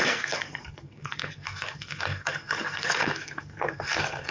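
Padded paper mailing envelope rustling and crinkling under gloved hands: an irregular run of soft scrapes and light taps, loudest just after the start.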